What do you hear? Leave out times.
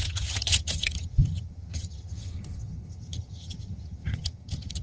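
Trading card packs being torn open and their wrappers crumpled, in several short rustling bursts with sharp clicks of cards being handled in between.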